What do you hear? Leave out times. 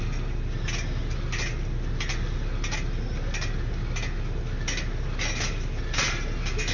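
Steel balls rolling through a stainless steel wire rolling ball sculpture, with frequent irregular metallic clicks and clinks as they run along the rails and strike the wire and cups, over a steady low hum.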